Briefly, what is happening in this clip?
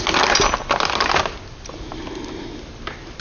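Plastic sheeting crinkling and scattered light clicks as a deer carcass and its metal gambrel are handled.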